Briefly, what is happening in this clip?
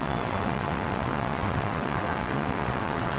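Steady ambient hiss and low rumble of a near-empty stadium, with no distinct events standing out.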